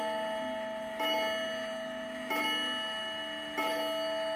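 Gold Cup Japanese 31-day pendulum wall clock striking the hour on its gong with its hands at twelve: about four strokes roughly 1.3 seconds apart, each ringing on and fading before the next.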